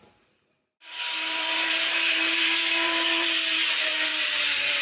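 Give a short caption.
Kitchen wall being sanded ahead of repainting.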